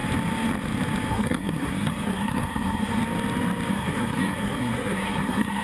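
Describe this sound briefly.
Motorboat engine running steadily at speed, mixed with the rush of wind and water.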